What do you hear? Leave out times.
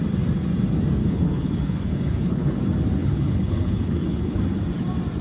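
Airstrike explosions on apartment buildings.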